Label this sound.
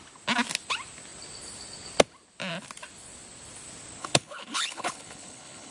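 axe chopping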